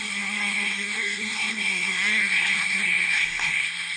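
Small youth motocross bikes' engines revving as they ride past, the pitch rising and falling with throttle and gear changes; loudest from about two to three and a half seconds in.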